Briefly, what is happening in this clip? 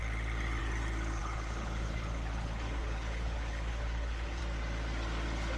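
John Deere 2025R compact tractor's three-cylinder diesel engine running steadily while the loader-mounted landscape rake pushes leaves, with a higher whine that rises and falls.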